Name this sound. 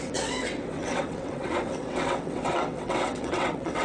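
glue tube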